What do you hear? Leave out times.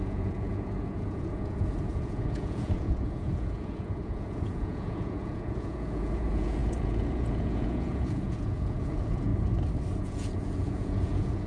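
Car driving along a road, heard from inside the cabin.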